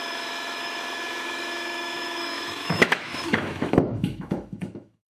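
The hydraulic pump of a Fameca SPCCS140WI cable spiking and cutting tool runs with a steady whine while the cutting head closes on a power cable. About three seconds in, the whine stops amid sharp cracks and knocks as the blade goes through the cable, and the sound ends abruptly shortly after.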